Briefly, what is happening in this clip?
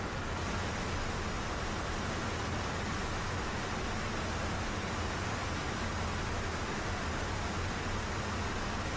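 Steady rush of airflow and turbofan noise in the cockpit of a Beechcraft Premier I business jet descending at high altitude, an even hiss with a low hum beneath it.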